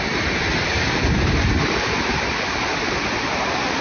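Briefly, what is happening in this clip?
Small sea waves washing up onto a sandy beach, a steady surf hiss, with wind buffeting the microphone.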